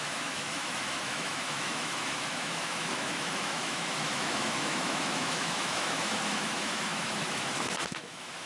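Steady hiss of rain falling. About eight seconds in, a quick cluster of three or four loud, sharp knocks.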